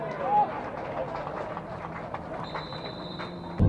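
Shouting voices of players and spectators at a football match, then a referee's whistle blown in one steady blast of just over a second near the end. The sound then cuts abruptly to loud wind noise.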